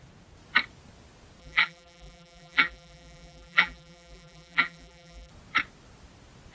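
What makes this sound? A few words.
clock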